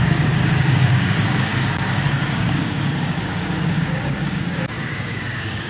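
A low, steady engine hum that slowly fades away.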